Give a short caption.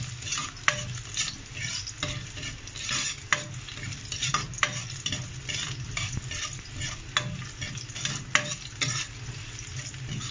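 Chopped garlic frying in oil in a wok.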